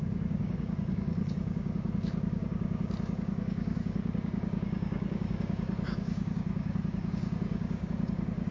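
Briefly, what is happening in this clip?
Polaris RZR side-by-side engine revving up and down in repeated bursts as it crawls over rocks.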